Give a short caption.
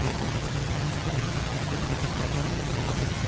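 Steady rushing noise with a strong low rumble, unchanging throughout; no separate sounds, such as elephant calls or splashing, stand out above it.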